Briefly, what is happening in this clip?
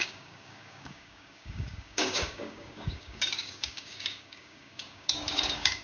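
Irregular metal clinks and knocks from handling a red Japanese pipe wrench with a drop-forged hook jaw, as the jaw is opened and a steel ruler is laid against it.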